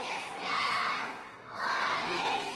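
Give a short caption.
Many young children's voices shouting together in loud surges.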